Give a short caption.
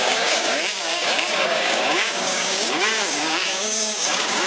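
Several 85 cc two-stroke motocross bikes revving hard under load, their overlapping engine notes rising and falling constantly as the riders open and close the throttle and shift gears.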